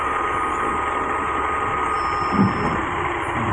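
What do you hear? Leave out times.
Hindustan wheel loader's diesel engine working as the machine drives with a loaded bucket, a whine sliding up and down in pitch with the revs.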